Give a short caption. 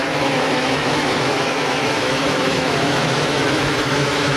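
Winged 270 micro sprint cars racing on a dirt oval, their single-cylinder motorcycle-type engines running hard and loud, the pitch rising and falling as they power down the straights and lift through the turns.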